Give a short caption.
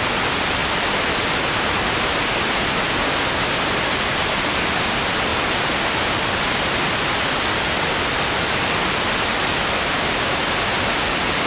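Steady, even hiss of static noise with no other sound in it.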